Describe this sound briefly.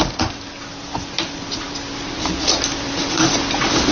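Irregular clicks and taps of fingers and fingernails handling a Kodak Retina IIIS camera's metal body while a leatherette panel is pressed and rolled into place.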